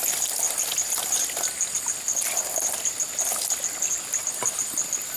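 Night insects calling in a rapid, steady high-pitched pulse over a constant rushing of water, with scattered small clicks and taps of knife work on banana leaves.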